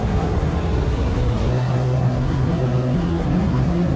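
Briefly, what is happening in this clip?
Outboard motor on a small tinny running under way, with water rushing past the hull and wind buffeting the microphone.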